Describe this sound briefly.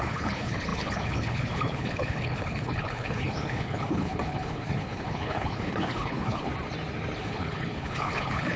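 A steady engine drone.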